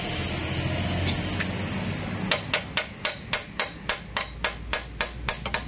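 Hammer striking metal on a Yanmar TF-series diesel engine during disassembly, a quick even run of blows at about four a second that starts about two and a half seconds in.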